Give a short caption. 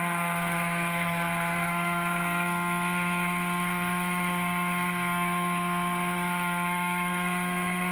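ASP 61 two-stroke glow engine running at high revs in flight, heard close up from on board.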